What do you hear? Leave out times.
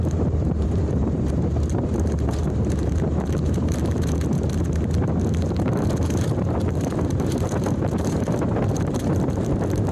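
Vehicle cruising on a concrete highway, heard from inside.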